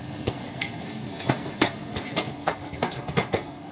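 Steady machine hum of a bakery under an irregular run of sharp taps and slaps. The taps come from about a second in, as hands press, pat and lift a sheet of bread dough on a floured steel counter.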